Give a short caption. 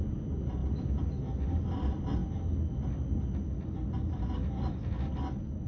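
Wiener Linien tram running along street track: a steady low rumble of wheels on rails, with scattered clicks and knocks and a faint high steady whine.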